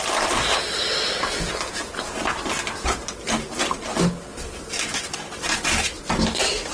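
Scattered light clicks and taps of 3D printer kit parts (acrylic plates, a bag of rollers) being handled and set down in a foam-lined box.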